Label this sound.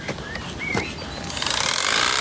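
sheep shears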